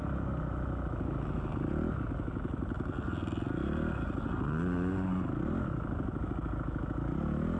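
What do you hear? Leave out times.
Dirt bike engine being ridden, its pitch rising and falling again and again as the throttle is opened and closed.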